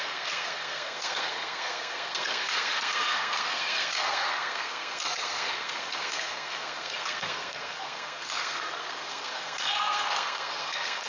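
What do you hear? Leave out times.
Badminton rally.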